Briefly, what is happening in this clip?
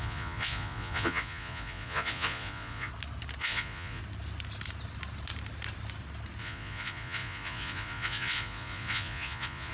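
A small campfire of wood kindling catching and crackling.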